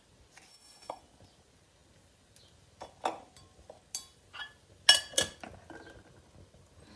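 Metal kitchen utensils clinking and knocking a few times, with the loudest pair of clinks about four and a half seconds in followed by a short ring.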